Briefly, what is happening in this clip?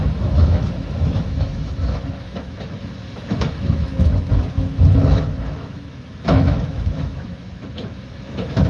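Kobelco 220 tracked excavator digging in rocky earth, its diesel engine running under hydraulic load.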